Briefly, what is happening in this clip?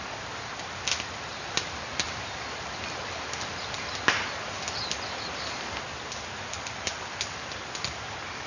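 Wood campfire crackling, with irregular sharp snaps and pops over a steady hiss.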